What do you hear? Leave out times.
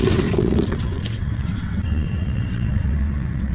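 Crisp chocolate biscuits being broken up by hand in a plastic bowl.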